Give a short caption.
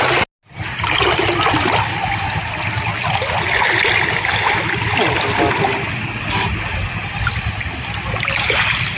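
River water running and splashing, with uneven rushes and small knocks.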